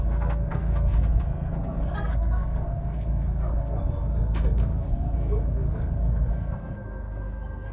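Boat noise on deck: a heavy low rumble of wind on the microphone over a steady mechanical hum from the boat, with faint voices in the background. The rumble drops noticeably quieter about six and a half seconds in.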